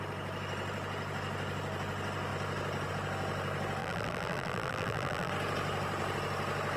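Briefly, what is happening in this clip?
John Deere 5105M tractor's four-cylinder diesel engine idling.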